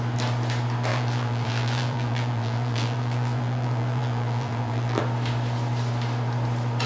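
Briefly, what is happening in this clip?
Kittens' paws and claws scrabbling and tapping on a corrugated cardboard scratcher and tile floor: scattered light scratches and knocks.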